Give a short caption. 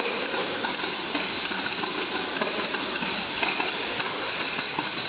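A trio of tambourines played together: the metal jingles shake in a continuous shimmer.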